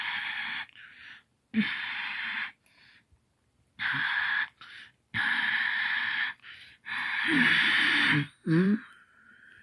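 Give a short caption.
A person's breathy huffs and hisses close to the microphone, coming in about twenty short separate bursts.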